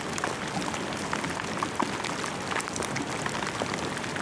Wallstreet, CO, USA - Rain Falling on Collapsed Widowmaker...
Rain falling on burnt/collapsed pine six years after the Fourmile Canyon Forest Fire of September 2016
Recorded with a pair of DPA4060s and a Marantz PMD661.